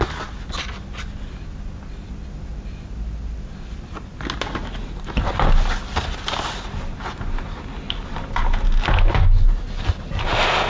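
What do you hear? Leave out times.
Cardboard box of a 12-tube textile paint set being handled: rustling and scraping of the paperboard as it is turned in the hands.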